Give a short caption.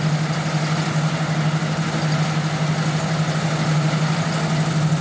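Claas Lexion 460 combine harvester running steadily under load while harvesting wheat: a continuous low engine hum with the hiss of the threshing machinery.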